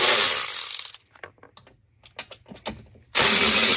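Cordless electric ratchet spinning out bolts; the run fades out about a second in. A few light clicks follow, then the ratchet runs again near the end.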